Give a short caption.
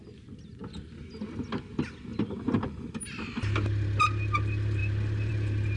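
Clicks and knocks of a teardrop caravan's corner steadies being wound up by hand.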